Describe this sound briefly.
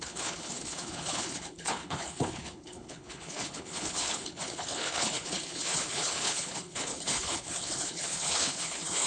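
Thin plastic deli bag crinkling and rustling irregularly as slices of ham are pulled out of it.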